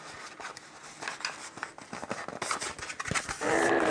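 Cardboard and paper packaging being handled and scraped while a desktop charger is unboxed, with light clicks and rustles. Near the end a louder, steady pitched hum is held for under a second.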